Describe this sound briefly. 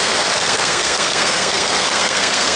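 Steady rain falling, an even hiss of many fine drops with no thunder.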